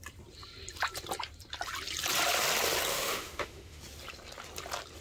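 Sponge soaked in pine-cleaner water and squeezed in a stainless steel bowl. Scattered small drips and clicks come first, then liquid rushes out of the sponge for about a second around two seconds in, followed by soft crackling clicks.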